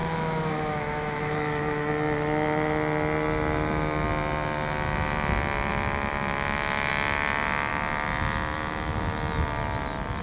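Radio-controlled Gypsy Moth model biplane's motor running steadily in flight, a single steady note whose pitch shifts slightly as the model flies.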